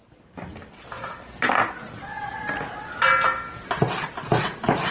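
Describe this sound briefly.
Kitchen knife chopping peppers on a wooden cutting board.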